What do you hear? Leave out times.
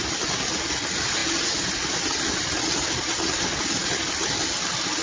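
Liquid cream trickling quietly into a glass bowl.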